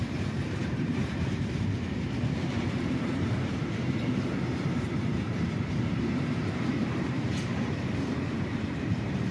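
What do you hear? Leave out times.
Freight train of high-sided open wagons passing close by, a steady rumble of wheels on rail with quick, repeated clicks as the wheels cross rail joints.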